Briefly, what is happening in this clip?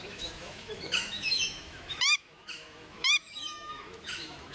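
Great grey owl chick screaming.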